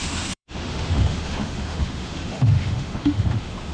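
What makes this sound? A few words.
rain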